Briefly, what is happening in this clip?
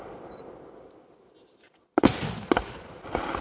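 Aerial firework shells bursting overhead.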